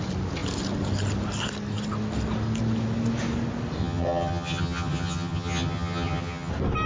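A cat chewing grass: a run of small, crisp clicks and crunches over a low steady hum. About six and a half seconds in, this gives way to louder street traffic noise.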